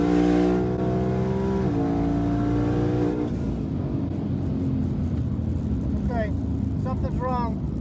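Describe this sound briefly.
Inside the cabin of a twin-turbo 5.0 Coyote V8 Mustang GT on a drag pass: the engine revs up and down in steps as it pulls through the gears.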